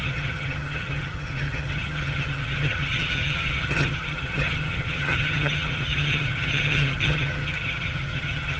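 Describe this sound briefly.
Steady wind and rolling noise picked up by a bicycle-mounted GoPro as the bike rides along a paved path: a low rumble with a hiss that swells and fades.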